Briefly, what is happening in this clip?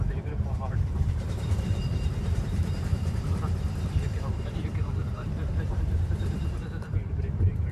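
Steady low rumble of a moving bus, engine and road noise heard from inside the cabin.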